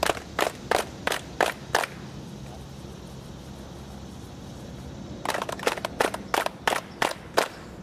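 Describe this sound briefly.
A small group clapping hands together in unison.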